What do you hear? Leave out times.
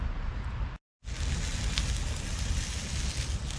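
Marinated horumon (offal) and vegetables hitting a hot pan over a campfire grill and frying.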